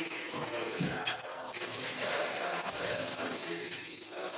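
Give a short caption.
Water running in a tiled bathtub.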